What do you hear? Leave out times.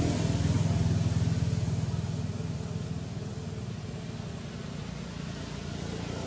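A motor vehicle's engine passing.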